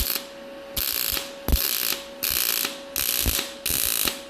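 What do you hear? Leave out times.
Wire-feed (MIG) welder arc crackling as a small steel web is welded onto a brake pedal.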